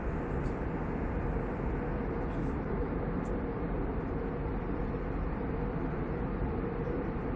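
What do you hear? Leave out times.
Airliner cabin noise in cruise flight: the steady, even rush of the engines and the airflow past the fuselage, heard inside the cabin.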